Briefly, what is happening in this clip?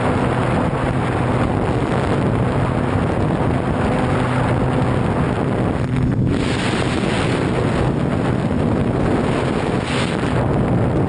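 Model airplane's motor and propeller running steadily in flight, heard from an onboard camera, with heavy wind rush over the bare microphone.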